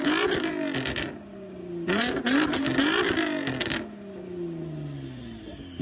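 Nissan GT-R R35's twin-turbo V6 revving through a full titanium exhaust. It is blipped several times in quick succession, its pitch climbing and dropping with each blip, with a sharp rasp and cracks in the loud stretches. The revs then wind slowly down and are snapped up sharply again near the end.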